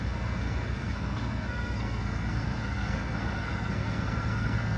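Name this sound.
engine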